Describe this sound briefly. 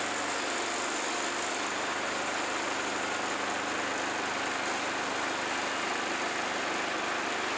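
Woodland Mills portable bandsaw mill's small gas engine running at low speed.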